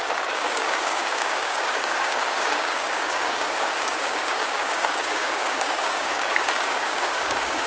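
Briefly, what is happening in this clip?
Steady rain: a dense, even hiss of many drops, with sharper single drop ticks scattered through.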